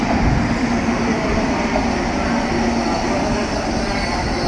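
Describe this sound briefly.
Train moving through the station.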